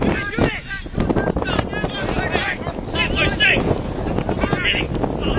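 Wind buffeting the microphone in a steady low rumble, with players' shouts carrying across an open football pitch, loudest about three seconds in and near the end.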